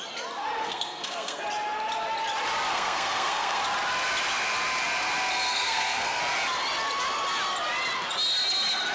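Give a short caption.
Basketball game sounds in a reverberant gymnasium: a crowd shouting and cheering over many overlapping voices, with a basketball bouncing on the court.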